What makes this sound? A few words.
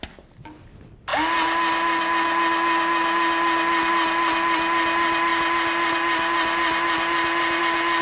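grease gun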